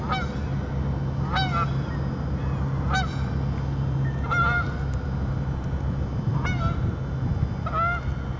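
A pair of Canada geese honking in flight, about seven single honks spaced a second or two apart, over a steady low hum.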